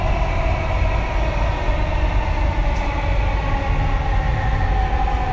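Dubai Metro train running through a tunnel, heard from inside the carriage: a steady low rumble with a motor whine that falls slightly in pitch in the second half as the train slows for the next station.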